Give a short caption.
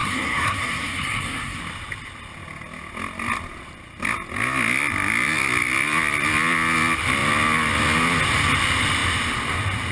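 Yamaha motocross bike's engine revving up and down under hard riding, heard close from the onboard camera.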